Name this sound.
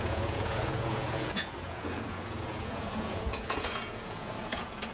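boat slipway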